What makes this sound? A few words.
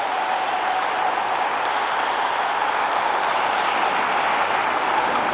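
applause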